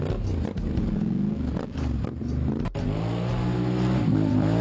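Quad bike (ATV) engine revving unevenly as the machine crawls over an obstacle. After an abrupt cut about three seconds in, an engine revs up again with rising pitch.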